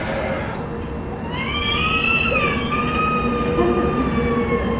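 A sound poet's high, siren-like mouth sound into a microphone: a single tone that rises in a little under one and a half seconds in, holds while slowly falling, and stops shortly before the end.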